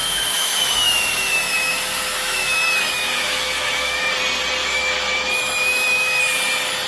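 Small handheld electric power tool running steadily as it sands along a fibreglass joint. Its motor whine sags slowly in pitch as it is pressed into the work.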